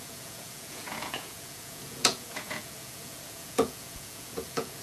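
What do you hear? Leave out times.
Small, irregular clicks and taps of statue parts being handled and pressed into place by hand on a quarter-scale Spider-Man statue.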